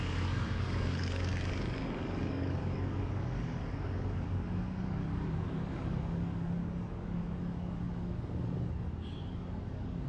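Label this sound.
motorcycle traffic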